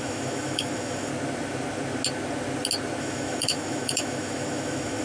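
Computer mouse button clicking: several sharp, short clicks at irregular intervals, some in quick pairs, over a faint steady hum.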